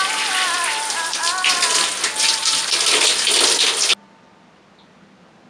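Shower spray hissing and splattering, with sharper irregular splashes growing louder from about two seconds in; the water sound cuts off abruptly about four seconds in, leaving near silence.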